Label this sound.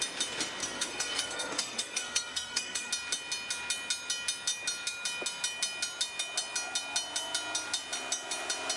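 crossing bell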